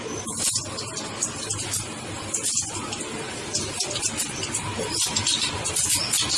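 Mustard and cumin seeds crackling and sizzling in hot oil in a nonstick frying pan as a tempering, with quick sharp pops that come thicker about four and a half seconds in.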